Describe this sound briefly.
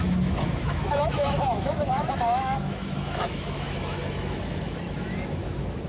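A vehicle engine running at idle or a crawl, a steady low hum heard from inside the cab.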